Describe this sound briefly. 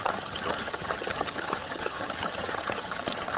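Light rain pattering on a river's surface, a dense steady patter of many small drops.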